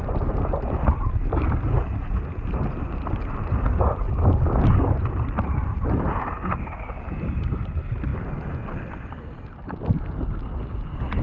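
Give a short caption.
Mountain bike tyres rolling fast over a wet gravel and mud trail, with wind buffeting the action camera's microphone and frequent clicks and knocks from stones and the bike rattling.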